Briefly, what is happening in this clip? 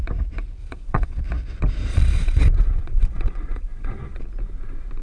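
Gusty wind rumbling on the microphone, with scattered knocks and scrapes as the camera bumps against a wooden nest box's entrance hole.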